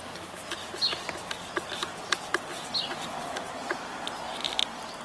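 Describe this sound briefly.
Screwdriver working a motorcycle battery's terminal screw: scattered light metallic clicks and scrapes.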